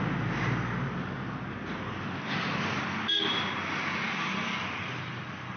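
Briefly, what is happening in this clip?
Steady rumble of road traffic.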